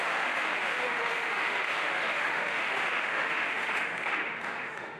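Spectators applauding, steady and loud, then dying away over the last second or so.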